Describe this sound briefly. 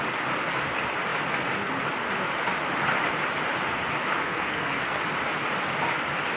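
Hailstorm: heavy rain mixed with small hailstones falling steadily on a dirt road, a dense, even hiss.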